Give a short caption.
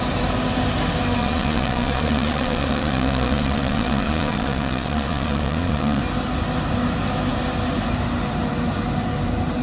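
New Holland 2100 self-propelled forage harvester running steadily under load while chopping corn, a constant mechanical hum with a steady drone-like tone over a low rumble.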